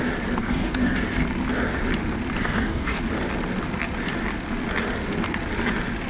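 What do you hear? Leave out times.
Wind buffeting the microphone of a camera mounted on a road bike ridden in a group, over a steady road rumble. Scattered light clicks and rattles come from the bike rolling over rough tarmac.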